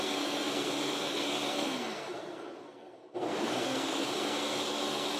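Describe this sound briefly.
Ninja Professional Plus BN801 blender's 1400-watt motor running its automatic Auto IQ smoothie program on frozen fruit and water.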